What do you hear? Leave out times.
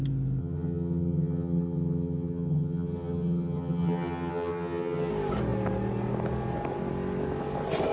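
Chevrolet Silverado pickup's engine and exhaust, through a Borla ProXS muffler, accelerating hard through the gears, heard from inside the cab with the windows down: a climbing engine note broken by gear changes.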